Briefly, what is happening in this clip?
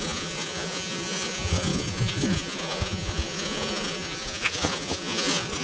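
Riding noise of a Surly single-speed mountain bike on a dirt trail: a steady rush with irregular low bumps and rattles.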